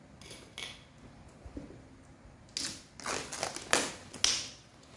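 Plastic wrapping on a cardboard product box crackling as the box is picked up and handled, with a cluster of short, sharp crackles from about three to four and a half seconds in. A couple of light clicks come just before.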